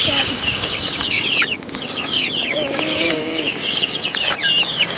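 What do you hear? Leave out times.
Flock of young white Leghorn chickens peeping, a continuous stream of quick high falling cheeps.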